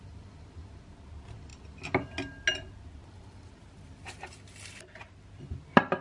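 Utensils clinking against a ceramic bowl as food is plated: a few sharp clinks about two seconds in, a brief rustle a couple of seconds later, then a louder pair of clinks near the end.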